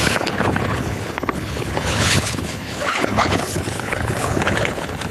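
A large sail's stiff sailcloth rustling and crinkling as it is gathered and folded by hand, with many short crackles.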